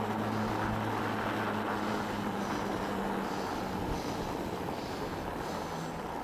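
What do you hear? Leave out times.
Fat bike rolling over packed snow: steady rolling noise from the wide knobby tyres.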